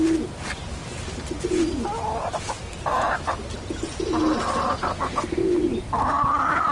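Backyard hens clucking and murmuring in short bouts, with several short low coos from a pigeon in between.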